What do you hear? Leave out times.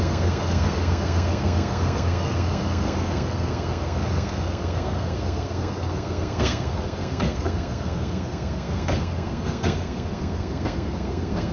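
DR1A diesel multiple unit pulling away from a station: its diesel engine runs loud with a steady pulsing rumble as the head car passes.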